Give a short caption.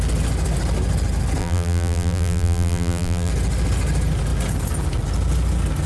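UAZ-469B's four-cylinder petrol engine running steadily as the jeep drives along a rutted dirt track, heard from inside the cab, with occasional light knocks and rattles.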